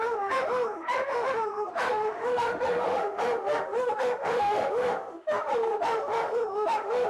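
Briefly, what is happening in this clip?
Several German Shorthaired Pointers howling together, their loud overlapping howls wavering up and down in pitch without a break.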